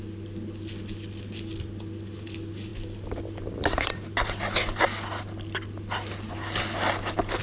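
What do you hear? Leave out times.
Small dog tearing and chewing up paper.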